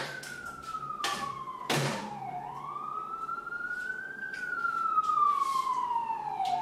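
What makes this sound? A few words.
siren and microwave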